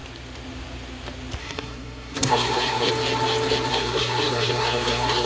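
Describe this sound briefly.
Hobart N50 stand mixer running, its gear-driven motor giving a steady whine with a fast, even rattle above it as the flat beater works stiff cookie dough.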